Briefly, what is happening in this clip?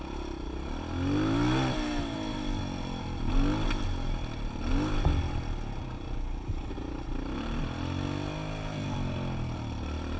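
Kawasaki KLX 125's four-stroke single-cylinder engine running as the dirt bike is ridden, its pitch rising and falling again and again as the throttle opens and closes.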